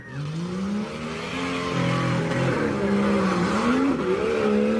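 V8 engine of a 1992 Jeep Cherokee revving hard under full throttle, its pitch rising and falling again and again as the driver works the throttle, over a steady hiss.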